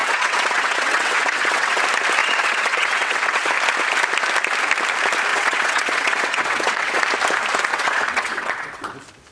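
Audience applauding steadily, fading out about eight and a half seconds in.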